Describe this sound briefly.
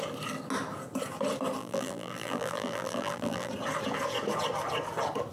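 A metal utensil stirring and scraping a wet, sugary soy-sauce and garlic marinade around a stainless steel mixing bowl: quick, irregular metal-on-metal clinks and scrapes.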